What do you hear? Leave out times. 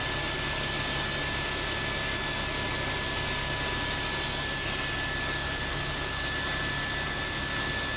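Helicopter cabin noise in flight: the steady drone of the engine and rotors.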